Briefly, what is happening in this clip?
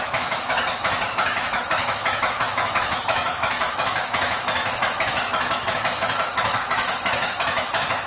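Yamaha Road Star Midnight's air-cooled V-twin running steadily through aftermarket Freedom exhaust pipes, a fast even train of firing pulses.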